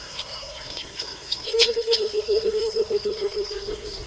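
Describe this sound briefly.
Burchell's coucal calling.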